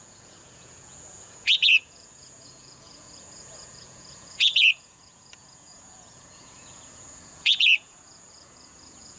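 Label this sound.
bulbul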